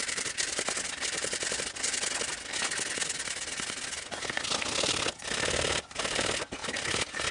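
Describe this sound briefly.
A motorcycle brake caliper piston being hand-sanded with fine P2000 wet-and-dry abrasive paper to clean it up: continuous rapid rasping strokes with brief breaks.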